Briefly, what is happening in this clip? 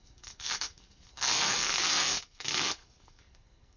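Plastic packaging rustled and pulled open: a couple of short rustles.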